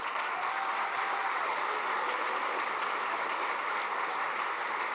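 Theatre audience applauding: dense, steady clapping that starts all at once and keeps an even level.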